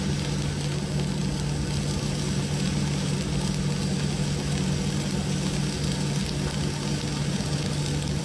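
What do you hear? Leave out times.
Electric welding arc crackling and hissing steadily as a continuous bead is run on steel plate, over a steady low hum.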